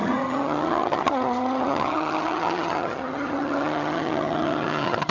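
Two Nissan GT-Rs, an R35 and an R32 Skyline, accelerating hard side by side under full throttle. Their engine notes climb in pitch, drop sharply at a gear change about a second in and again around three seconds, then climb again. There is a brief dropout near the end.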